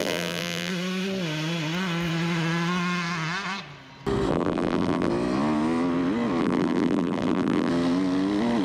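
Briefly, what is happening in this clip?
Dirt bike engines revving hard, the pitch climbing and dropping back again and again as the riders accelerate and shift gears.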